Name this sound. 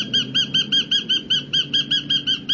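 lovebird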